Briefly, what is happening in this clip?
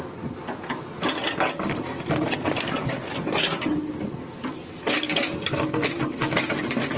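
Excavator bucket scraping and crunching through stony earth, with many sharp knocks and clatters of rock against steel, over the steady running of the excavator's engine.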